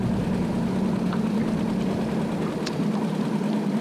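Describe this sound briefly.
Boat engine running steadily at idle, a constant low hum.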